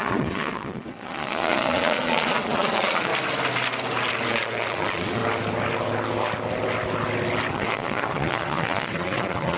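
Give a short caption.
Douglas A-1 Skyraider's Wright R-3350 radial engine and propeller running at display power in a low pass.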